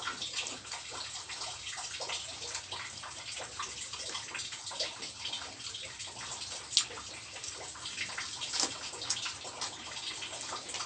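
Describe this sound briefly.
Close-up wet eating sounds: a man chewing and lip-smacking as he eats rice and fried catfish in sambal with his fingers, with many small scattered clicks and squelches.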